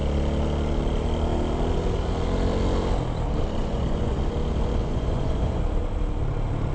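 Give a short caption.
Motorcycle engine running as the bike rides at about 20 to 30 km/h, its pitch rising and falling several times with the throttle.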